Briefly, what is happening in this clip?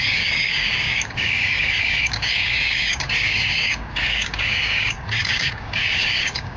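Powder-coating spray gun hissing as its trigger is pulled and released, giving many on-and-off bursts of air and powder.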